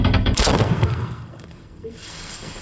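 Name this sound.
sound effect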